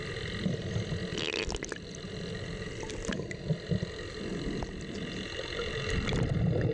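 Muffled sound heard underwater: a steady hum of a boat engine carried through the water, with low gurgles and a few sharp knocks.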